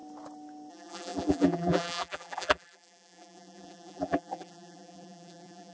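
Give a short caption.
A steady low electrical hum with two steady pitches.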